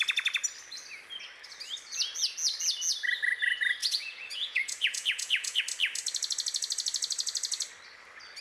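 Birdsong: varied phrases of rapid trills and quick downward-sweeping whistles, with a long fast trill a little past the middle, dropping to quieter chirps near the end.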